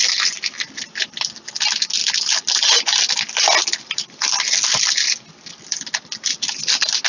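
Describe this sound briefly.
Foil wrappers of Panini Prizm Draft Picks football card packs being crinkled and torn open, with the cards handled, in irregular crackling bursts.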